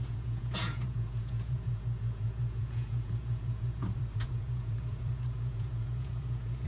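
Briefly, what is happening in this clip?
Soft rustling and small wet clicks of a newborn puppy being handled and freed from its birth sac, over a steady low hum that pulses rapidly.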